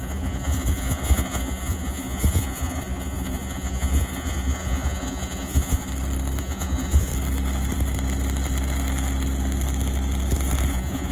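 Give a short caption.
Stick-welding arc from a 1/8-inch 6010 rod at about 100 amps, a steady crackle and sizzle as the rod is whipped along the puddle. Under it runs a steady engine-like hum.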